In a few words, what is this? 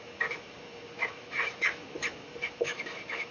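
marker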